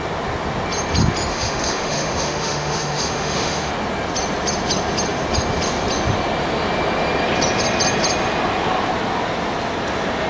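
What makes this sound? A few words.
bird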